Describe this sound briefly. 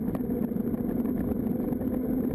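Zero FX electric motorcycle on the move.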